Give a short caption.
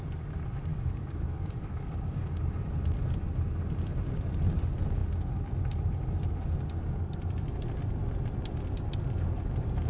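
Car driving up an unpaved gravel road, heard from inside the cabin: a steady low rumble of engine and tyres on the dirt surface.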